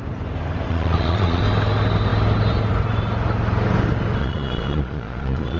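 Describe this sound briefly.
City street traffic heard from a moving vehicle.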